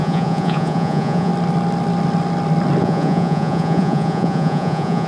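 Steady low electrical-sounding hum with a few fixed tones over a faint even hiss, broken only by a couple of faint soft ticks.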